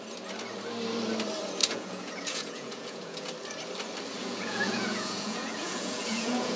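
A few sharp metal clicks and clinks as the parts of a turbo wastegate actuator are handled and fitted together by hand, the loudest about one and a half seconds in.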